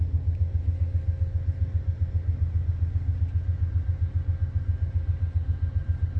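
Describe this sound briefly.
An engine running steadily: a loud, low throbbing rumble with a fast, even pulse and a faint steady hum above it, with no change in speed.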